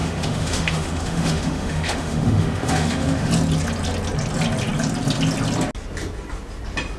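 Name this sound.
water tap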